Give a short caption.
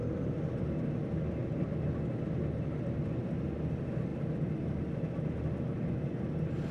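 Claas Lexion 560 Terra-Trac combine harvester running steadily while threshing barley, a constant engine drone with a high whine, heard muffled from inside the cab.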